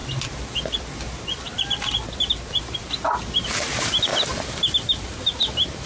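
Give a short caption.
Young chicks peeping faintly and almost without pause, in rapid runs of short high notes that each drop slightly in pitch.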